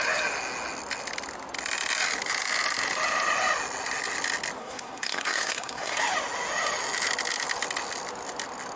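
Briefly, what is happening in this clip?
Fishing reel being wound in spells under the load of a hooked salmon, a rattling, clicking mechanical sound that starts and stops several times.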